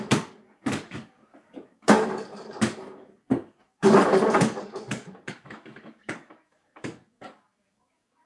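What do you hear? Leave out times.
Mini basketball repeatedly bouncing and banging against an over-the-door mini hoop and the door.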